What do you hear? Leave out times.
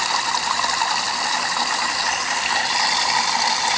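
Thermomix running steadily, its blade mixing pancake batter of milk, flour and eggs with melted butter.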